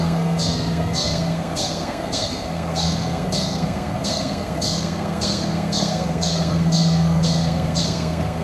Soundscapes > Nature
East Brookfield Lake spring sunset atmos
Recorded in spring, at sunset in stereo at 16-bit at the East Brookfield Lake, MA, USA, using an Olympus LS-11 linear PCM recorder.
nature, birds, sunset, atmos, field-recording, lake, ambience